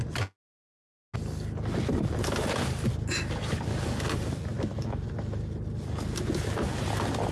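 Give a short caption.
Rustling, clicks and small knocks of a person shifting in a car seat and handling things, over the steady low hum of the car cabin.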